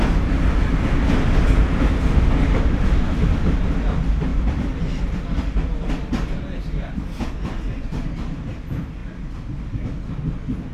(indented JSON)
{
  "title": "Athen, Moschato - metro ride on train line 1",
  "date": "2016-04-05 21:40:00",
  "description": "metro train soundscape on line 1\n(Sony PCM D50, Primo EM172)",
  "latitude": "37.95",
  "longitude": "23.68",
  "altitude": "8",
  "timezone": "Europe/Athens"
}